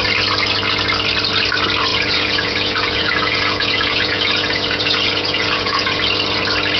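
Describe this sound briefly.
Aquarium pump running: a steady trickle of small drips and splashes of water over a low, steady motor hum.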